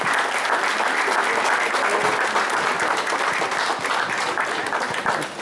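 Audience applauding: dense clapping that thins out and dies down near the end.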